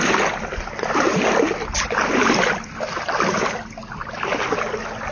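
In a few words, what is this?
water splashing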